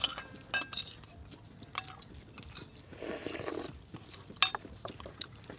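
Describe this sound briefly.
Metal spoons clinking irregularly against plates and a metal serving tray.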